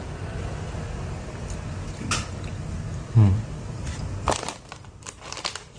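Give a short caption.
Close-up eating sounds: chewing fried rice.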